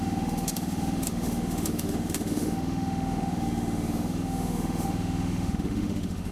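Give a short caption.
Rippa R319 mini excavator's engine running steadily.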